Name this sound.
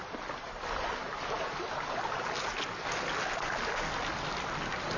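water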